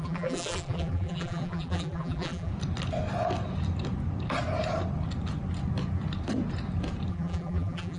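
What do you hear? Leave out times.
Close-up eating sounds: a person chewing mouthfuls of mapo tofu and rice, with wet mouth clicks. Now and then a wooden spoon scrapes and scoops in the pan. A steady low hum runs underneath.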